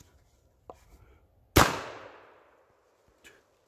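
A single shotgun shot about two seconds in, its report echoing away over about a second.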